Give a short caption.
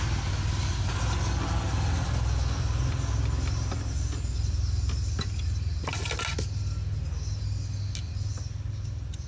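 Scattered sharp clicks and taps of plastic and metal laptop parts being handled as a motherboard is seated back into a laptop's plastic base casing.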